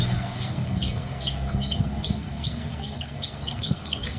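A bird chirping steadily: a short high note repeated about three times a second, over a low rumble.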